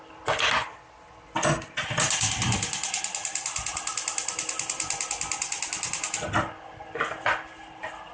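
Gas hob's spark igniter clicking rapidly, about ten clicks a second for some four seconds, while the burner knob is held turned to light the burner. Two sharp knocks come just before the clicking, the first of them the loudest sound.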